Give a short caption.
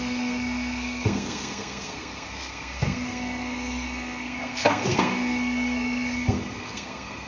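Roofing-tile roll forming and pressing machine running through its press cycles.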